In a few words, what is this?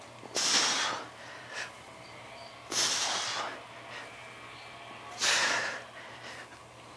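breathing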